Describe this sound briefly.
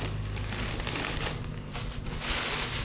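Wrapping material being handled and crinkled: a dense, irregular run of crackles and rustles.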